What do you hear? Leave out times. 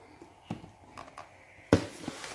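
Handling noise from a laptop being lifted and moved around: scattered knocks, taps and clicks.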